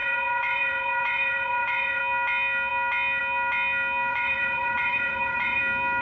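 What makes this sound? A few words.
crossing bell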